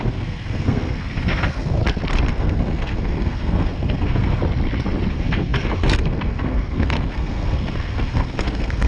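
Mountain bike rattling over a rough dirt trail, with heavy wind buffeting the microphone. Frequent sharp knocks and clatters come through as the bike jolts over bumps.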